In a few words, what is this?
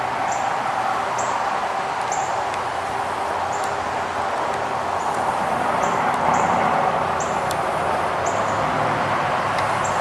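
bird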